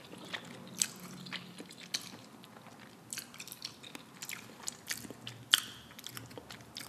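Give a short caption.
Close-miked chewing of instant cup noodles.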